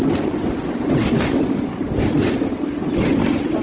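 Hong Kong double-decker tram running along its tracks, heard from on board: a steady low rumble, with wind gusting on the microphone every second or so.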